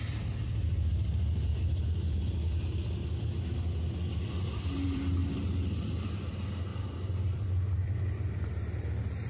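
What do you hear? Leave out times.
Double-stack container freight train rolling past close by, wheels on rails making a steady loud rumble and clatter.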